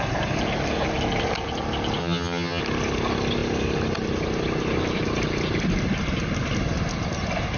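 Diesel locomotive of an approaching passenger train running, a steady low engine drone with a faint held tone that fades about five and a half seconds in. Two faint clicks, about one and a half and four seconds in.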